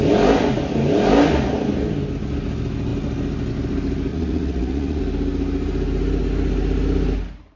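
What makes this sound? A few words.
motorcycle engine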